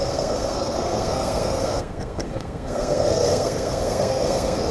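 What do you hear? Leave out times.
Aerosol spray can of polycrylic hissing as it is sprayed in a steady stream.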